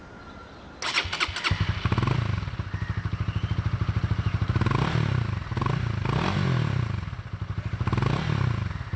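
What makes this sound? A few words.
motorcycle engine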